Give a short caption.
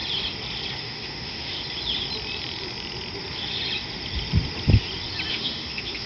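Steady, high-pitched insect drone with many short bird chirps over it throughout.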